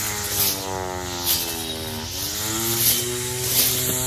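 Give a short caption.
Battery-powered weed eater with a cutting blade, its electric motor buzzing steadily; the pitch sags and recovers a few times as it cuts.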